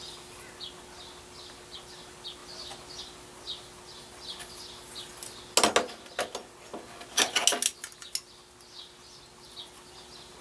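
Metal parts clinking and clattering on a wooden workbench as a small metal bracket and a steel combination square are picked up and set down, in two short bursts about five and a half and seven and a half seconds in. Underneath, a faint steady hum and short high chirps repeating about twice a second.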